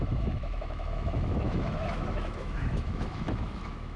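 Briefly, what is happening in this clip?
Wind buffeting the microphone aboard a small fishing boat under way.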